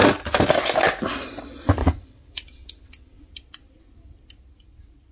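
Plastic packaging crinkling and scraping as a tray is slid out of a cardboard diecast-car box, for about two and a half seconds. Then a few faint, light clicks as the small metal model car is handled.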